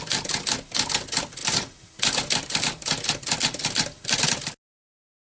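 Typewriter keys being struck in a quick, uneven run of clicks, pausing briefly a little over one and a half seconds in, then stopping about four and a half seconds in.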